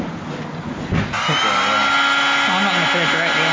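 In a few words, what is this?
heat gun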